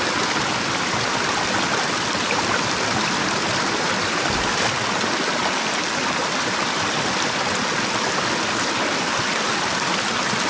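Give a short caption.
Small, shallow natural stream running over a little cascade: a steady, unbroken rush and babble of flowing water.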